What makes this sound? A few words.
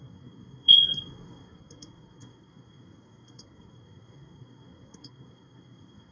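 clicks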